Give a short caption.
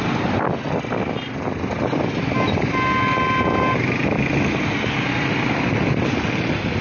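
Motorcycle and car engines running as the vehicles pass close by, with a steady rumble and road noise.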